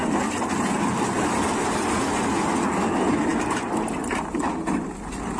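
Dump truck tipping a load of large rocks: the stones slide and clatter out of the raised bed, with the truck's engine running.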